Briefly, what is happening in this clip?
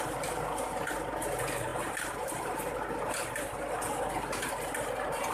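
Light rain falling: a faint steady hiss with scattered drops ticking irregularly.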